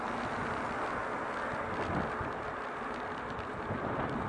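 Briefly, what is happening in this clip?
Bicycle riding through city traffic: a steady rush of wind on the camera microphone and tyres on asphalt, with passing cars, a faint steady hum and occasional short knocks.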